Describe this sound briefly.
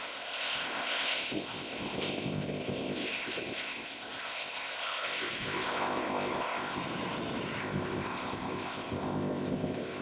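Airbus A320 airliner's jet engines during its landing roll on the runway, the noise growing steadily louder as the plane draws nearer.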